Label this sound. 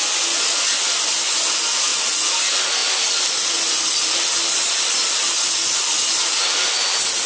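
table saw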